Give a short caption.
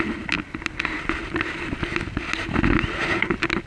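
Double-bladed paddle stroking through the water beside an inflatable kayak: steady splashing and dripping, with many small clicks and knocks throughout.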